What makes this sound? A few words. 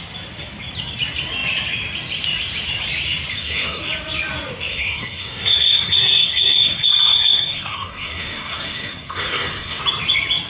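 bird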